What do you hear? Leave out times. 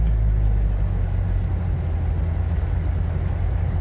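Jeep Wrangler driving on the road, heard from inside the cabin: a steady low engine and road drone.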